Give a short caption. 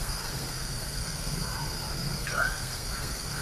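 Swamp ambience.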